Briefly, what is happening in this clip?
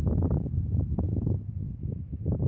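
Wind buffeting the microphone.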